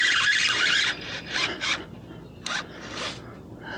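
Fishing reel's drag buzzing as a big red drum pulls line off: one long buzz for about the first second, then several short, fainter bursts as the fish surges.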